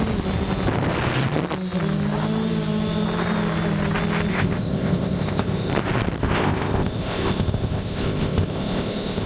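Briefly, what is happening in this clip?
Six electric motors and propellers of a 3DR Y6 drone running in a steady whine, heard up close from the camera mounted on the drone.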